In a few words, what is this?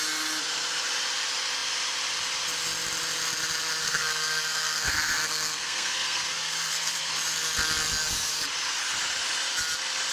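power saw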